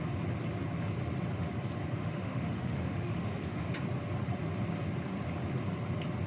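Chicken in a thick coconut-milk sauce simmering in a wok on the stove: a steady rushing noise with a few faint pops from the bubbling sauce.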